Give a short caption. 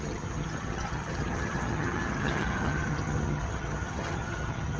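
Shallow stream water trickling steadily over rocks.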